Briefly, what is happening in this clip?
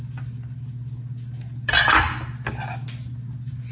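Chef's knife cutting a rack of lamb into chops on a metal baking pan: irregular knocks and scrapes as the blade hits the pan.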